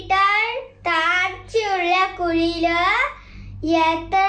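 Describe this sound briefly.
A young boy singing without accompaniment, in short phrases with a few long held notes.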